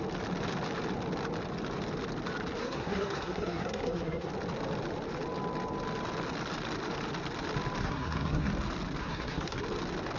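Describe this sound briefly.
Jeep Wrangler JKU engine running steadily as it crawls up a rocky trail, under a constant hiss of rain.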